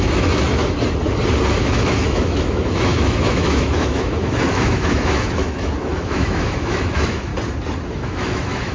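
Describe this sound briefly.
R62A 1 subway train passing close on an elevated steel line, its wheels clattering over the rail joints.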